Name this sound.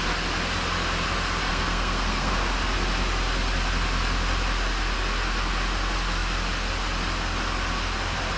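diesel engine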